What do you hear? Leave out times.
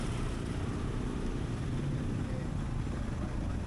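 Street traffic: motorcycle and tricycle engines running close by, with cars and vans passing.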